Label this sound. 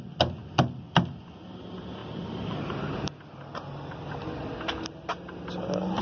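truck engine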